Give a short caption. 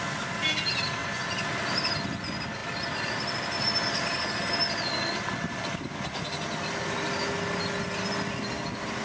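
Heavy construction machinery running steadily.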